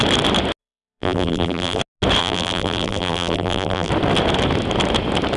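Strong tropical-storm wind buffeting the camera's microphone: a loud, steady rush of noise. The sound cuts out completely twice, for about half a second just under a second in and again briefly around two seconds in.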